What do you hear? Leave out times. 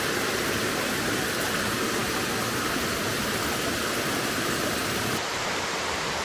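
Steady rush of flowing river water.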